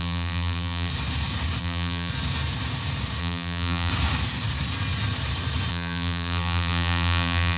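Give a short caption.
Angle grinder running continuously against a metal tube loop, grinding it: a steady high whine over dense grinding noise, dipping briefly now and then.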